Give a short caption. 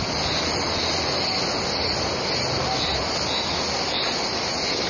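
Cicadas chirring in summer pine trees: a high, steady buzz with a pulsing edge.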